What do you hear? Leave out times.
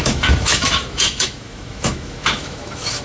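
Heavy Chinese cleaver chopping crispy roast pork on a thick wooden chopping block: a series of irregular sharp knocks.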